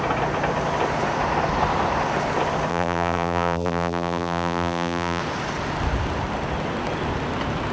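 A vehicle engine running steadily as a low, even hum under a rushing noise.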